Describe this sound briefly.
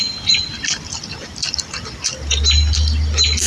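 Small birds chirping over and over, with sharp close clicks and smacks of chewing food throughout.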